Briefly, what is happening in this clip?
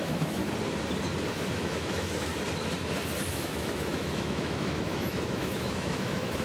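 Freight cars (tank cars, boxcars and covered hoppers) rolling steadily past close by: a continuous loud rumble and clatter of steel wheels on the rails, with clicks as the wheels cross rail joints.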